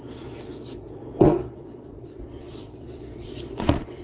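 Two sharp knocks, a loud one about one and a half seconds in and a softer one near the end, as the plastic super glue bottle is handled and set down on a wooden workbench, over a faint steady hum.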